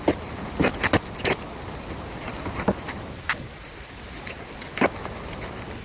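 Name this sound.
clamp handling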